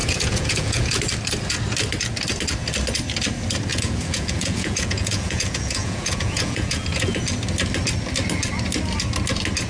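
Hydraulic floor jack being pumped to lift a car, with rapid, irregular metal clicking several times a second over a steady low engine rumble.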